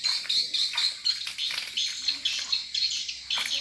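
Small birds chirping quickly and continuously, with a few short splashes from wading in shallow muddy water.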